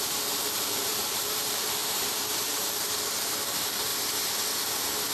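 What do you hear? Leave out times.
CFM LEAP-1B turbofan on a Boeing 737 MAX 8 running steadily after start: an even rushing jet noise with a faint steady high whine, unchanging in level.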